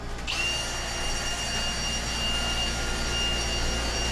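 Steady high-pitched machine whine; it drops out for about half a second at the start, then comes back at the same pitch.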